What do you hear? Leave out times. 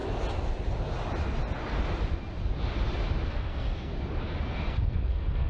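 Jet airliner engines roaring in flight.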